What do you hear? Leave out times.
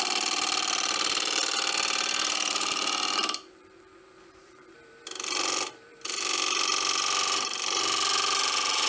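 Hand-held turning tool cutting a spinning wood blank on a lathe.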